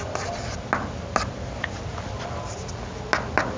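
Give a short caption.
Chalk writing on a chalkboard: scattered sharp taps and short scratches as letters are chalked.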